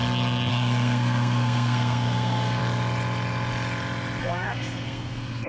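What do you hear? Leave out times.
Light single-engine aircraft's engine and propeller running at high power, heard from beside a grass airstrip.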